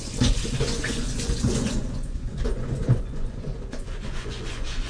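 Water running steadily from a kitchen faucet into the sink while dishes are washed by hand under it.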